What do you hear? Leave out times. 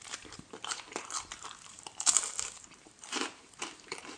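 Close-miked biting and chewing of pepperoni pizza: a run of irregular sharp mouth clicks and smacks.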